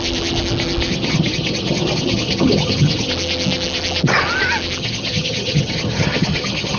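Steady rush of river current flowing past a gravel bank, with one short, sharp sound about four and a half seconds in.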